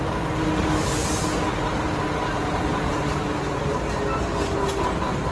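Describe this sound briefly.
Diesel engine of a small General Electric switcher locomotive running steadily just ahead, mixed with the rumble of the train rolling along the track.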